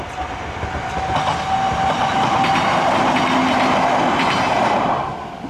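A Kintetsu electric train running past on the line, its rolling noise swelling and then dropping away about four and a half seconds in.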